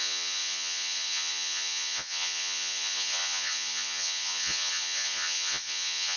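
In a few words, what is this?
file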